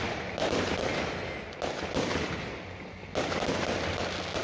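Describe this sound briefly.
Aerial fireworks going off: rapid sharp cracks and bangs in several volleys, with brief lulls between them.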